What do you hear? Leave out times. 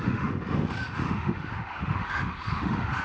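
A large flock of demoiselle cranes calling all at once: a dense, unbroken chorus of overlapping honking calls from hundreds of birds.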